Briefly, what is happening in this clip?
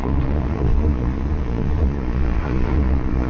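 Steady low road and tyre rumble heard inside the cabin of a moving car, with a few brief faint swells.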